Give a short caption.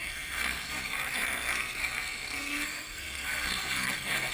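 Radio-controlled model helicopter flying overhead, its motor and rotor whine rising and falling as it manoeuvres.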